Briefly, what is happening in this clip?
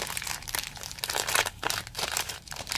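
Thick slime being tipped out, poked and squished.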